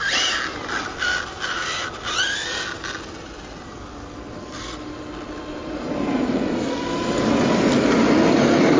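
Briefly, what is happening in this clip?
Radio-controlled cars running on asphalt.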